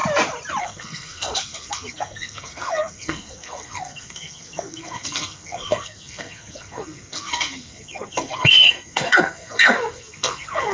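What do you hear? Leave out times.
Francolin hen giving soft, repeated clucking calls to her chicks while the chicks peep. A few louder, sharper calls stand out now and then.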